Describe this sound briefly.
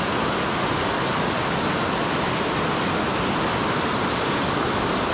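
River water rushing over shallow stepped rock ledges close to the microphone: a loud, steady rush of whitewater.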